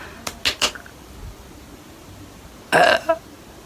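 Mostly quiet pause with three short clicks under a second in, then a man's brief hesitant "uh" near the end.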